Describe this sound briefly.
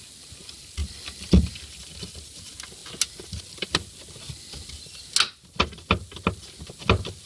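Aluminium plate knocked and pressed against a car's sheet-metal body panel: irregular sharp taps and clunks.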